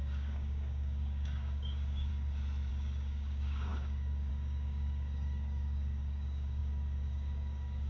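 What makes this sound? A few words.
fire truck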